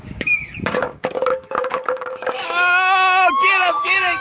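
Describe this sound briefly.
Young children shouting and squealing at play.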